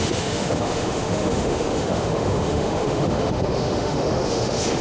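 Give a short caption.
Burning fuse of a Weco ball-head firework rocket, hissing and spitting sparks steadily at the launch stand before lift-off, over a low wind rumble on the microphone.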